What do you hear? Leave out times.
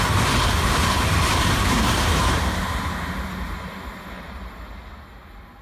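ICE high-speed train passing close at speed.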